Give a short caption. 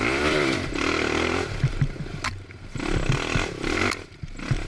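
Honda TRX450ER quad's single-cylinder four-stroke engine revving up and down again and again as it is ridden hard over a rough trail, the throttle chopped briefly several times, with rattles and knocks from the chassis over bumps.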